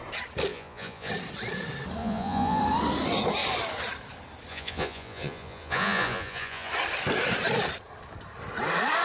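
Electric radio-controlled truck being driven: its motor whine climbs in pitch about two and a half seconds in, with scattered knocks and rattles from the truck, and the whine rises and falls again near the end.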